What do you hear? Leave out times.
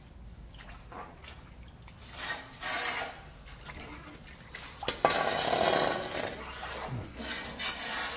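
Water from a hose splashing in a muddy drain pit, coming in several surges.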